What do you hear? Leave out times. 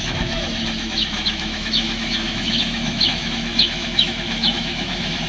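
A heavy machine's engine running steadily with a low hum, most likely the truck crane holding the pontoon.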